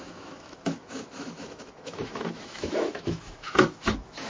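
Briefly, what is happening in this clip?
Cardboard toy box and its clear plastic inner tray being handled and opened: a series of rubbing and scraping strokes.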